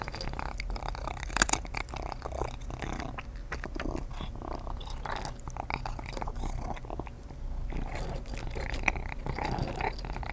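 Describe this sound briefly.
A long-haired cat eating dry kibble from a bowl: irregular, close-up crunching and chewing of the hard pellets.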